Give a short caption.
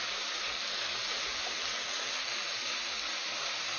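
Marinated chicken pieces sizzling in hot oil in a pan on high heat: a steady frying hiss.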